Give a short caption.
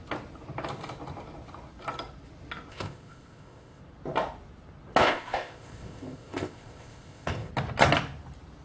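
Irregular metallic clanks and clicks as parts are handled on a metal lathe's compound slide: the tool post is loosened and taken off, and an electric drill is set into its steel-and-aluminium mount.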